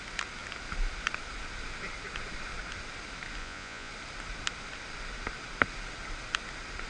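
Scattered clicks and knocks from walking on a suspension bridge walkway, over steady rainforest ambience with a faint high hum. A short falling call sounds right at the start.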